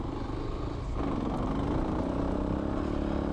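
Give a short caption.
Kawasaki KLR 250 single-cylinder four-stroke dirt bike engine running under way on a trail, heard close up from on the bike.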